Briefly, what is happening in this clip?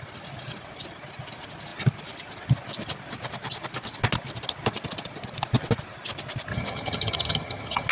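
Rubber shoe soles and small objects being handled on a workbench: scattered light taps and knocks.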